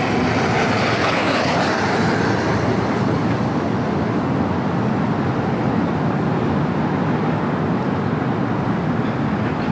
Soundscapes > Urban
Every year there is an event where several thousand people ride their bicycles around the city. This is one of the locations I chose to record, on a downhill coming off of a bridge in downtown so there are various other city sounds as well.
bike, city, crowd, cycle, field-recording, freewheel, riding, urban, voices